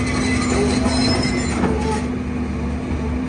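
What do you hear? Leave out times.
JCB JS205 tracked excavator's diesel engine running steadily while the machine works, with metallic squeaks and clanks from its steel tracks and bucket and a few sharp knocks.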